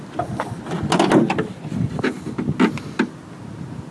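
Hood of a 1981 Volkswagen Rabbit pickup being opened by hand: a sharp metal clack from the hood latch about a second in, then several lighter knocks and rattles as the hood is lifted and propped.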